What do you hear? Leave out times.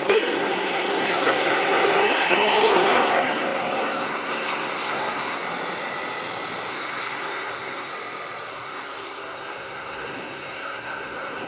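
Motor vehicle passing.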